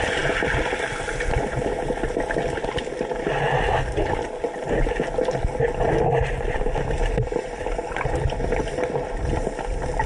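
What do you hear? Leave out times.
Muffled underwater sound through a GoPro camera: a steady wash of water with many short low knocks.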